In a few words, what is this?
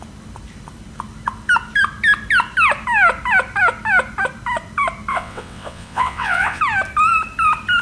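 puppy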